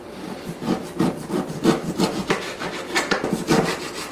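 Kitchen knife slicing through a chilled log of cookie dough and striking a plastic cutting board: about ten short cutting strokes at an uneven pace.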